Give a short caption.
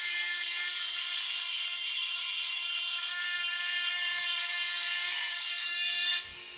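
A small electric power tool running steadily at high speed, with a high, even whine.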